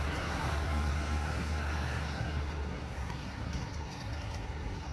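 A motor scooter passes along the street, its engine and tyre noise loudest a second or two in and then fading into general traffic noise.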